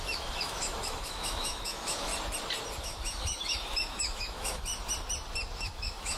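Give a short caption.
Great spotted woodpeckers calling: a rapid, continuous run of short, high chirping notes, over a steady low rumble.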